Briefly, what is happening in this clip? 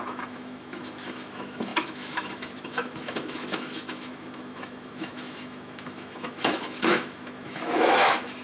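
Plastic laptop case parts of a Dell XPS L501X being pried apart and handled.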